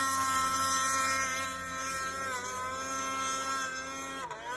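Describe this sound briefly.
Two-stroke mountain snowmobile engine revving hard as the sled is powered out of deep powder and ridden away.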